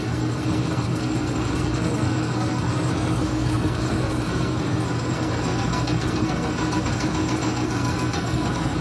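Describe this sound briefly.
Small bench metal lathe running steadily with its chuck spinning.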